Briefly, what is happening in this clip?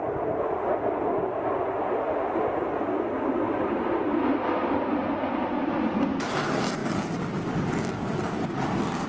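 A fighter jet's engines roaring steadily as it flies its display.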